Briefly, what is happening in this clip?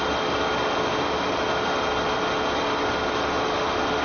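Steady in-flight cockpit noise of a KC-135 Stratotanker: an even rush of air with a few steady whining tones over it.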